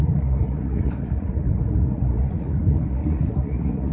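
Steady low rumble of jet engines and rushing air heard inside the cabin of an Airbus A320-family airliner climbing after take-off, with a few faint ticks.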